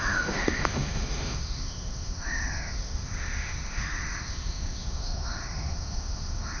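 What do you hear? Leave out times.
Birds cawing again and again, over a steady high-pitched whine.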